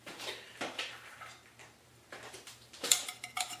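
Metal tooling being handled at a lathe: a series of light metal clinks and knocks, a few in the first second and a cluster near the end, the loudest right at the end.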